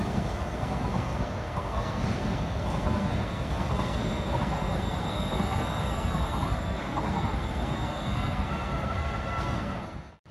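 Light rail train running past below: a steady rumble of wheels on rail with faint high whining tones. The sound cuts off abruptly about a second before the end.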